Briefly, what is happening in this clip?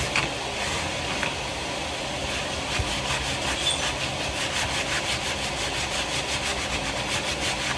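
Paper towel rubbed quickly back and forth over a plastic cutting board, wiping paint off its surface.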